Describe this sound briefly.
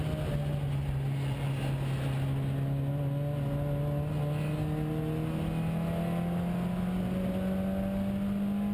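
VW Jetta race car's engine heard from inside its stripped cabin at racing speed, its pitch rising and falling in long smooth sweeps as the driver accelerates and eases off, over steady wind and road noise.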